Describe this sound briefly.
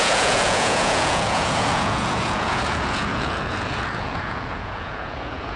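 F-16 Fighting Falcon's single jet engine in afterburner, loud as the jet passes and climbs away.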